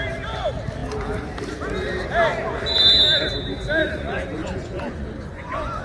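Several men's voices talking and calling out, overlapping one another. About halfway through, a short, high, steady tone sounds for under a second; it is the loudest moment.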